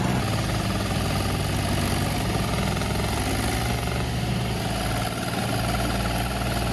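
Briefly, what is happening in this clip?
Small diesel tractor engines running.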